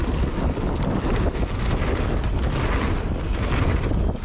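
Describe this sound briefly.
Wind buffeting a GoPro's microphone over a Giant Reign full-suspension mountain bike rolling fast down a dirt trail: tyre noise with constant small rattles and clatter from the bike.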